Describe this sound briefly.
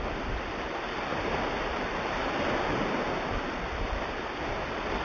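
Recorded ocean surf.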